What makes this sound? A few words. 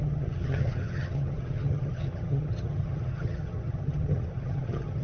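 hum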